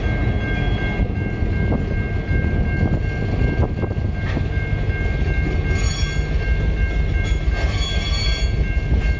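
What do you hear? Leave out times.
Coal hopper wagons of a freight train rolling past on a curve: a steady heavy rumble of wheels on rail with scattered clicks from the rail joints, and a steady high-pitched wheel squeal over it.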